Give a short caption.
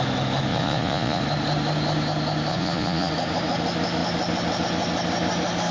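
Turbocharged International pulling tractor's diesel engine running and being revved while hooked to the sled.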